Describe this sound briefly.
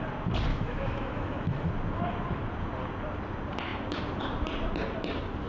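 Football players shouting on the pitch.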